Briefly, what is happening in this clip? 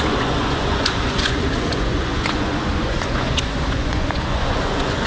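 Shallow stream water running steadily over rocks.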